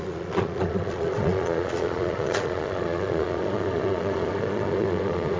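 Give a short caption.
A steady low mechanical hum, with a few faint clicks scattered through it.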